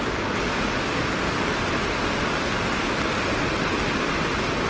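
Steady rushing of a flooded, muddy river in spate, an unbroken wash of water noise with no distinct splashes.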